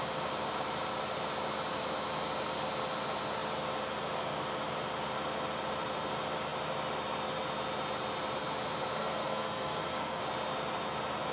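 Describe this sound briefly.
Beko front-loading washing machine on its spin cycle, the drum and motor giving a loud, steady high whine at full spin speed.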